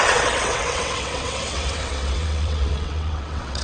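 Brushless RC car (HAILBOXING 2997A) speeding away on asphalt: a burst of tyre and drivetrain noise at the start that fades steadily as the car pulls away.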